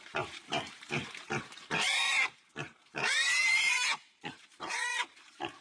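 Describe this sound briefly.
A pig squealing in distress while being bitten and held by two dogs: long, shrill squeals again and again, bunched in clusters, with quick short grunts in between.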